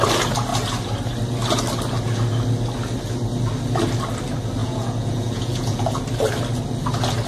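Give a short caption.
Colormaq Pioneer tanquinho washer agitating its wash load: a steady motor hum under churning, splashing soapy water.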